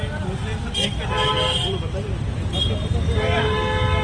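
Busy street traffic with engines running as a steady low rumble, and a vehicle horn sounding twice: a short honk about one and a half seconds in, then a longer held blast near the end.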